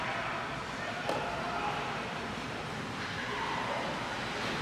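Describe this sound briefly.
Ice hockey game in an echoing rink: indistinct shouting and chatter of players and spectators over the scrape of skates, with an occasional clack of a stick.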